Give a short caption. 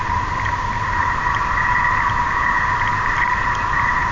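Car driving along a road: a low rumble from the tyres and engine that swells now and then, under a steady high-pitched tone that holds throughout.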